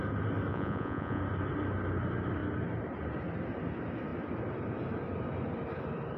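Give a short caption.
Mitsubishi Canter light truck's diesel engine running as the truck drives slowly past, over a steady rumble of engine noise.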